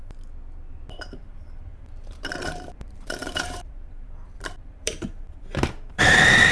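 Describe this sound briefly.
Clikon electric food chopper's motor running in brief pulses.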